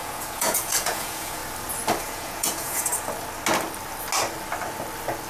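A metal spatula knocking and scraping against a stainless steel pan while stirring thick chicken masala: irregular clicks, the loudest about four seconds in.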